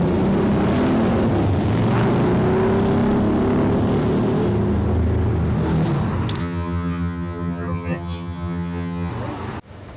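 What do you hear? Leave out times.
Loud city street traffic.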